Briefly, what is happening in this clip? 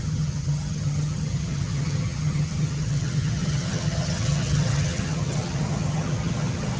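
Steady outdoor background noise.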